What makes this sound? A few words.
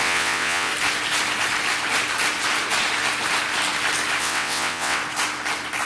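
applause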